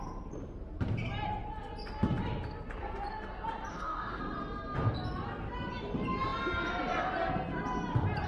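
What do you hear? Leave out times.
A basketball is dribbled on a hardwood gym floor during play, the bounces echoing in the large hall, with voices calling out over it.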